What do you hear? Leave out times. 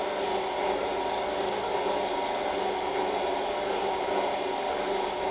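Steady hum of operating-room equipment, an even noise holding several constant tones, with no change in level.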